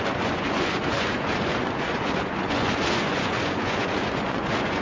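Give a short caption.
Steady wind rushing over the microphone held out of the window of a moving diesel passenger train, with the train's running noise underneath.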